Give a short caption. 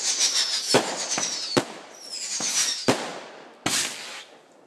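Aerial fireworks bursting overhead in a rapid barrage: a long string of sharp bangs, each trailing off briefly.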